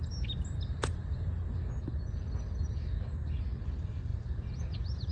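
A golf chip shot with a 56-degree wedge: one sharp click of the clubface striking the ball about a second in. Small birds chirp over steady low background noise, with a run of quick chirps near the end.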